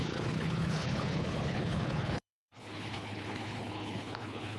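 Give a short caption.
Motorcycle riding along a road, engine and wind noise on the microphone.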